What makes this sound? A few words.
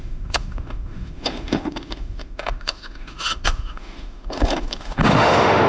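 shotgun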